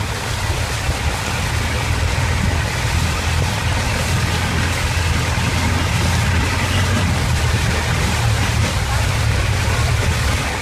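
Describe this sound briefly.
Long-tail boat engine running steadily under way, with water noise.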